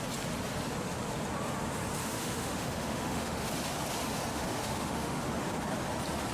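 Steady rushing outdoor noise, like wind blowing across the microphone, with no distinct calls or knocks standing out.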